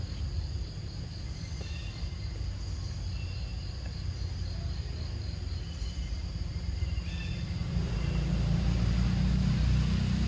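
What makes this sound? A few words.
rumble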